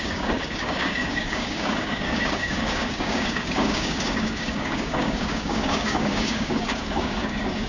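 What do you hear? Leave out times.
110 HP Case steam traction engine driving past, a steady mechanical clatter of its gearing and big steel wheels with many small knocks, and a thin steady high tone running through it.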